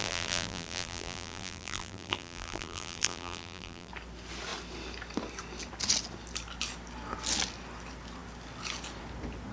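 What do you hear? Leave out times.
Close-miked biting and chewing of a bacon cheeseburger and fries: crunchy bites and wet mouth clicks, coming in dense runs with pauses between.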